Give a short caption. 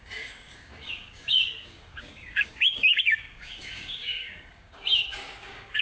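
Caged red-whiskered bulbul singing.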